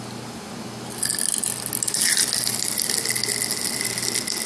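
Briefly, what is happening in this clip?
Pop Rocks candy popping in water in a glass test tube.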